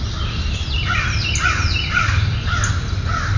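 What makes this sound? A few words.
crow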